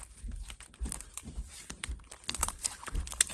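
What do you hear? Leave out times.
Toilet-paper-and-shampoo slime being squished and pulled by hand.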